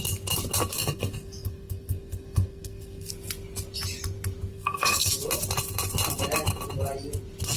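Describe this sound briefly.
Stone pestle crushing and grinding shallots, garlic and white peppercorns into a paste in a stone mortar: irregular knocks and gritty scraping.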